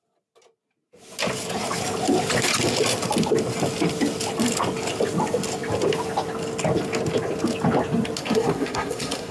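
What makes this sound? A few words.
motor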